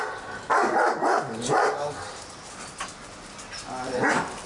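Dog barking: a quick run of about five barks in the first two seconds, then one more near the end.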